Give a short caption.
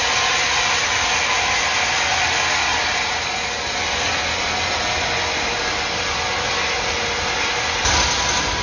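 Sawmill machinery running with a steady whirring noise.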